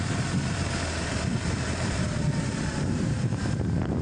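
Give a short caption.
BMW GS motorcycle engine running steadily under way, with wind noise on the microphone over it.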